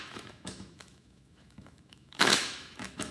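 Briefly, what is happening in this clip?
A tarot deck being riffle-shuffled: two short rattling bursts of cards.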